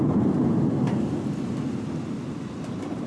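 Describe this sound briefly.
Thunder rolling after a clap.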